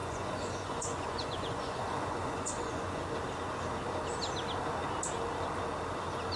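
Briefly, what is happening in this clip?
Songbirds calling.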